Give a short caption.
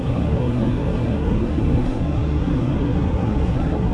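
A 2005 MAN 18.280 HOCL-NL city bus heard on board while under way: its MAN D0836 LUH six-cylinder diesel pulls through the ZF 6HP502C automatic gearbox.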